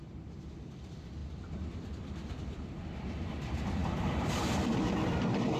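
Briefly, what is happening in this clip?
Argo Parahyangan passenger train, hauled by a diesel locomotive, crossing a steel railway bridge.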